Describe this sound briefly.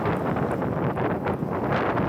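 Wind buffeting the microphone of a moving camera.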